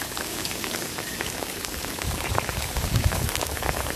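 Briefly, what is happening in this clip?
Small hailstones falling hard, a dense patter of tiny ticks on parked cars and the pavement.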